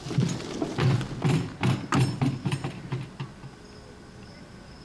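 A horse knocking an object about: about a dozen irregular knocks and clatters, bunched in the first three seconds and then dying away.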